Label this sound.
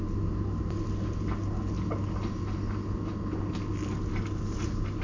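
cutlery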